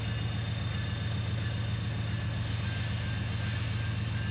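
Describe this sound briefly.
Diesel locomotives leading a loaded coal train, a Union Pacific GE ES44AH ahead of BNSF EMD SD70ACe and SD70MAC units, running with a steady low engine drone as they approach slowly. The drone grows slightly louder as they come closer.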